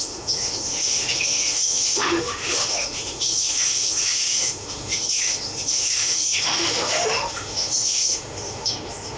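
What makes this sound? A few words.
pouring water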